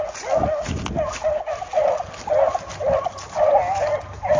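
A pack of beagles baying on a rabbit's trail: many short, overlapping calls in a steady, unbroken chorus as the hounds run the scent. Footsteps in grass thump underneath about twice a second.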